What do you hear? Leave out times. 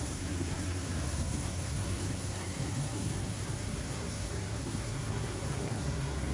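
Gas wok burner running under a steel wok, a steady rushing noise with a low rumble.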